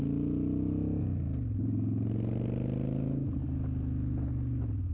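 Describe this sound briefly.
2011 Victory Vegas Zach Ness V-twin running through a new Bassani Pro Street turnout exhaust on the road. It cruises steadily.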